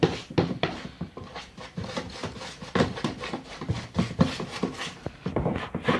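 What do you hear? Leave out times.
A spatula stirring and scraping thick white wall-filler paste in a tub.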